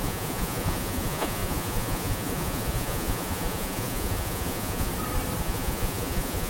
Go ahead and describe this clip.
Soundscapes > Nature
20250910 11h59 Gergueil North water spot (Q4)
Subject : Ambience recording from a water source in a northern field at Gergueil. Date YMD : 2025 September 10 starting 11h59 Location : Gergueil 21410 Bourgogne-Franche-Comte Côte-d'Or France Hardware : Zoom H2n XY mode. Weather : Processing : Trimmed and normalised in Audacity. Notes : 18min25 water drop sound, similar at 21h50 at 27min too 37min20. 27min11 wood/movement sound.